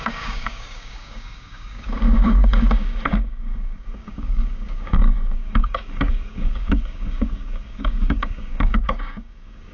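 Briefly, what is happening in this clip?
Off-road motorbike engines revving in repeated bursts as the bikes ride through mud at a distance.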